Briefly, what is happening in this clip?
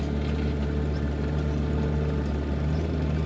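JCB backhoe loader's diesel engine running steadily under load while the backhoe arm digs and lifts soil, a constant low drone with little change in pitch.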